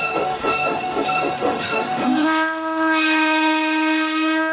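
A moving train's rhythmic beats, about four to five a second, then about halfway in the locomotive's whistle sounds one long steady note that carries on past the end.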